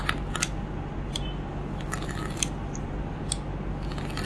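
About eight faint, light clicks and taps of small metal vape parts being handled, as the top cap of a Guillotine RDA is taken off a Wismec Luxotic MF box mod.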